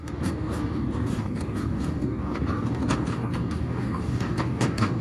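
Ride-on miniature railway train running along its track: a steady low rumble with irregular clicks and knocks.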